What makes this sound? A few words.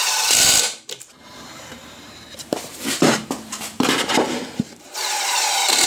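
nail gun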